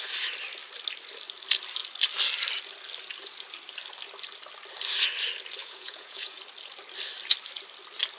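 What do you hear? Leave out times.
Water splashing and trickling, with scattered sharp clicks and knocks.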